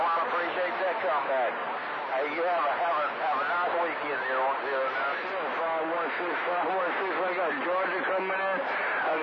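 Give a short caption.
A CB transceiver unkeys with a click, and after a moment's silence it receives channel 28 skip: the garbled, overlapping voices of several distant stations talking at once.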